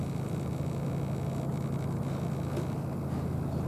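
Steady low rumble with no breaks, with a faint tick near the end.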